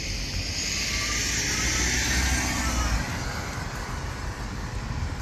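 A car passing on the street: tyre and road noise swells over a couple of seconds and fades away, over a low wind rumble on the microphone.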